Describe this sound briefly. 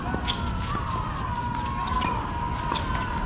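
Tennis ball impacts: a string of sharp, irregular knocks over a steady low rumble.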